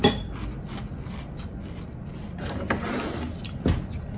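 A spoon clicks sharply once against a ceramic cereal bowl, then quiet chewing of a mouthful of crunchy cereal with milk, with a couple of light clicks.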